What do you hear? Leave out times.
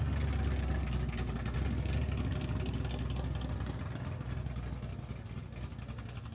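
Classic American cars' engines running as they drive slowly past one after another.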